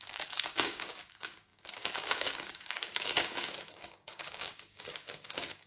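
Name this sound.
paper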